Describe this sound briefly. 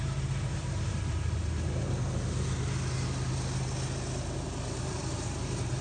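Norfolk Southern diesel-electric freight locomotives pulling a long autorack train slowly past, their engines giving a loud, steady drone. As the autorack cars roll by on the rails.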